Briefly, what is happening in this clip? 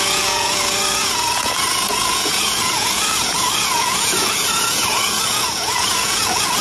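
Electric motor and gear drive of an RC rock crawler, an Axial SCX10 III, whining as it crawls over terrain.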